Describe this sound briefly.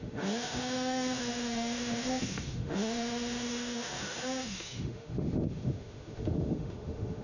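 Pole chainsaw speeding up to full speed in four bursts.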